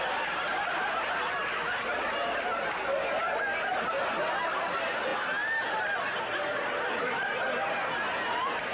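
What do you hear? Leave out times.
A studio audience laughing hard and without a break, with the cast laughing along.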